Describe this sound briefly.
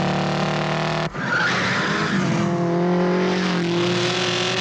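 Engines of a high-speed chase revving hard, their pitch sweeping up and down and changing abruptly at several edits, with tyre squeal.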